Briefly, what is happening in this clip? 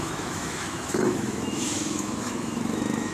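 City bus engine idling, a steady low running noise.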